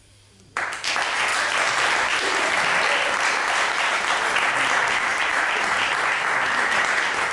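Audience applause that breaks out suddenly about half a second in, after a moment of near quiet, and continues steadily.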